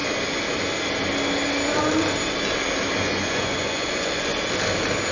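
Electric hand mixer running steadily with its beaters in a bowl, creaming butter and sugar for cake batter.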